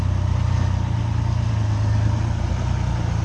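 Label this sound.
jeep engine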